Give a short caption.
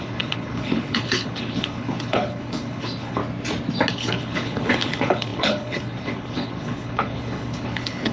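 Metal tyre levers clinking and scraping against the rim of a motorcycle's spoked front wheel as the old tyre is pried off. It is a run of sharp metallic clicks, with a few longer scraping stretches where the levers are worked around the bead.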